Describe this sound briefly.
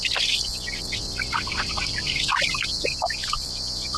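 Steady high-pitched cicada chorus.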